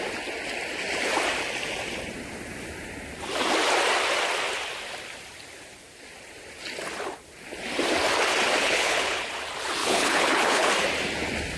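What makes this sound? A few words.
waves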